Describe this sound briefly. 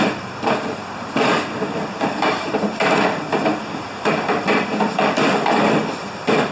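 Irregular clicks, knocks and scrapes of a long tool working inside a snow thrower's fuel tank filler opening to fish out a gas-soaked rag, about ten of them spread out with short pauses between.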